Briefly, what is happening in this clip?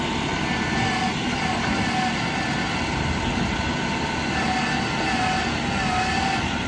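Tractor engine running steadily while it powers a Bull backhoe attachment digging sand.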